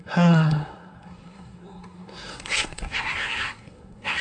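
A person's short, loud vocal grunt, falling in pitch, about half a second in. Later come two bursts of hissy rustling as the rod and reel are handled close to the microphone, over a faint steady low hum.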